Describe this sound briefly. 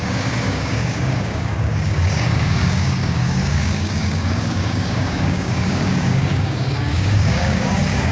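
Engines of several demolition derby cars running together as they drive around the arena, a loud, steady rumble.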